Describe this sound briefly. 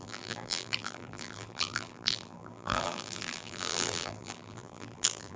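Crisp-battered fried chicken drumstick being bitten and chewed close to the microphone.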